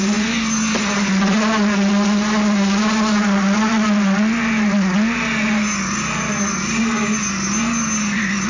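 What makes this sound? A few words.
concrete vibrator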